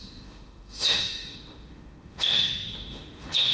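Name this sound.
uniform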